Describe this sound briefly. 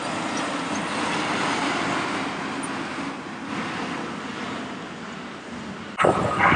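Hitachi ZX870 excavator's diesel engine working hard with its hydraulics as it digs and slews.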